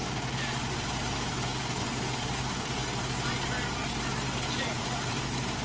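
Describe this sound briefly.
The engine and machinery of a 1991 Sampo-Rosenlew 130 combine harvester running steadily.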